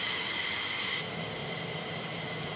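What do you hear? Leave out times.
Fighter jet engines running.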